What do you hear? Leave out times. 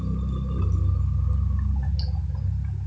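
Potato pakoras deep-frying in hot oil in a steel kadai: faint bubbling and crackling of the oil over a low steady rumble.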